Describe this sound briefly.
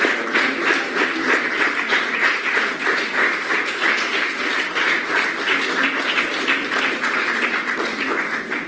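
Large audience applauding steadily.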